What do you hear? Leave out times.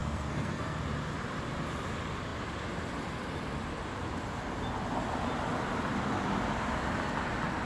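City street traffic noise: a steady road hum that swells several times as cars pass.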